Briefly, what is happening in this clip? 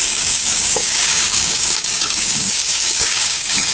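Raw chicken pieces frying in hot oil with browned onions and garlic, a loud continuous sizzle, with a few knocks as the pieces are moved about in the pot.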